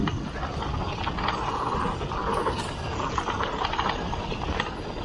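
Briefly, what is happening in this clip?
Ragley Big Wig mountain bike descending a rough dirt singletrack at speed: tyres rumbling over the ground, with the chain and other parts rattling and clicking over the bumps.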